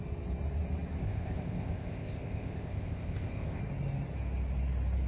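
Outdoor low rumble of passing street traffic, swelling louder over the last second or two.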